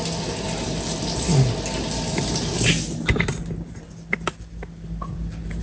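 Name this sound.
water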